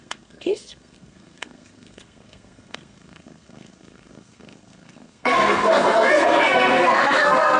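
A domestic cat purring faintly close up, with a few soft clicks. About two-thirds of the way through it cuts suddenly to loud chatter of several voices.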